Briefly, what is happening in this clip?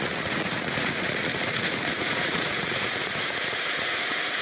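Ground fountain firework spraying sparks: a loud, steady hiss.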